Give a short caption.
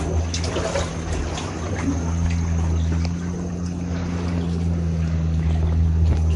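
Water lapping and trickling around a paddled inflatable sea canoe, with small scattered splashes and drips, over a steady low hum.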